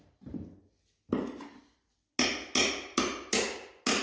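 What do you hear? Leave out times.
Short-handled sledgehammer striking a steel pry bar to drive it under carpet tack strip on a wooden subfloor.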